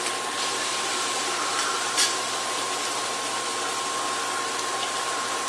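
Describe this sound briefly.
Egg and vegetable hash sizzling steadily in a stainless steel frying pan on low heat, with a faint steady high tone underneath.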